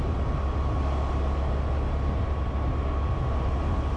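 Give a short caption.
Steady drone of a road vehicle under way: a deep, even engine and road rumble with a thin steady whine above it.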